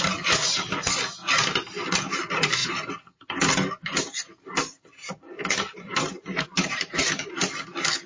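Two pairs of scissors clashing and scraping against each other and sliding over a tabletop, in a quick, irregular clatter of knocks and scrapes.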